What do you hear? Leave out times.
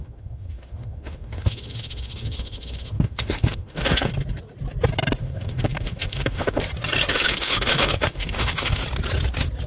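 Irregular scraping and knocking of a knife blade worked over a marble-effect panel on a granite countertop, coming in bursts with short pauses.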